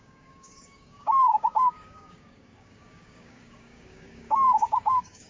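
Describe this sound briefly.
Zebra dove (perkutut) singing.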